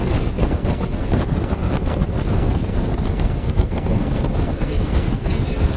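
Wind buffeting the microphone inside a moving express bus, over the steady rumble of the bus's engine and tyres on the road.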